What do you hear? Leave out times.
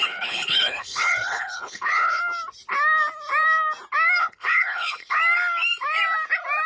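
French bulldog puppies yapping.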